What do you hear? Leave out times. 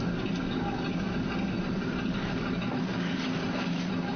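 Cloth with thick chrome-polish paste rubbed hard by a fingertip over a chrome exhaust pipe: continuous scrubbing friction, over a steady low hum.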